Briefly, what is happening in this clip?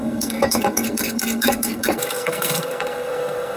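One sharp knock of crockery.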